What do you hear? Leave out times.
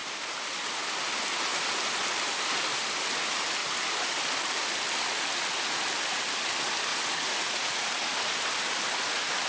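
Fast mountain river rushing over rocks.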